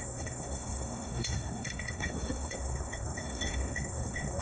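Steady high chirring of insects in the summer grass, with scattered light clicks and taps of a knife working over a glass jar. The sharpest tap comes about one and a half seconds in.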